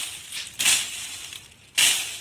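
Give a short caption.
A billhook chopping into the base of a wild date palm stump.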